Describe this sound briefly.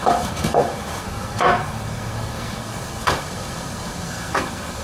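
2x4 lumber boards knocking against a wooden frame as they are shifted and tapped into place, about six sharp, irregularly spaced knocks.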